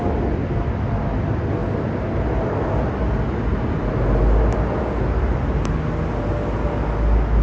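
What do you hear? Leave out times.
Distant jet rumble of a Boeing 777-200ER's Rolls-Royce Trent engines passing overhead: a steady noisy drone with a faint tone slowly dropping in pitch.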